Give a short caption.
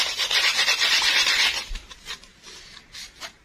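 Fingernails tapping and scratching at a crinkly clear plastic blister pack and a small hard-plastic toy house. The sound comes as rapid runs of clicks and crackles, broken by short pauses.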